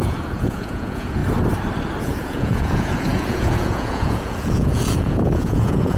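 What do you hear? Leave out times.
City street traffic noise.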